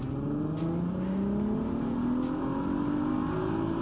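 Volkswagen Golf Mk4 R32's 3.2-litre VR6 engine in a full-throttle pull in second gear from about 1,000 rpm, heard from inside the cabin. Its pitch climbs steadily toward about 7,000 rpm and drops right at the end as the throttle comes off.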